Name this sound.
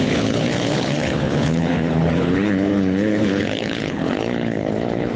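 motorcycle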